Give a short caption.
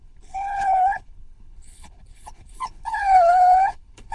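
A dog whining: several long, high, wavering whines with short whimpers between them.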